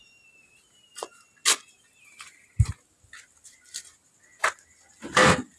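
A few sparse clicks and light knocks, then two louder scuffing knocks near the end, the last one the longest and loudest.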